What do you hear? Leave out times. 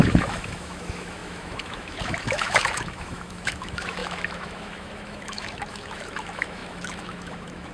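Wind and choppy sea water, with gusts buffeting the microphone, a few dull thumps and a steady low hum underneath.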